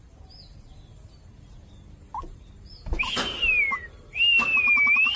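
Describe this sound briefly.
White-breasted waterhen calling.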